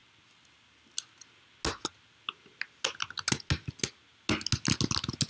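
Typing on a computer keyboard: irregular runs of key clicks that start about half a second in, with brief pauses between runs.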